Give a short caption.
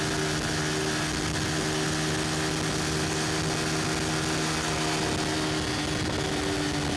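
Yamaha FZ150i's single-cylinder engine running at high revs, around 9,000 rpm, at highway speed near 120 km/h. Its pitch sags slightly as road speed eases off. A steady rush of wind and road noise runs underneath.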